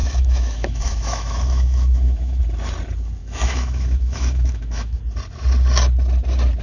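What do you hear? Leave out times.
Chimney inspection camera scraping and knocking against the inside of a flue as it is pushed along, over a steady low rumble.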